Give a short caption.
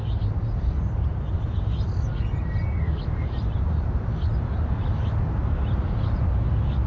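Outdoor field-recording ambience: a steady low rumble throughout.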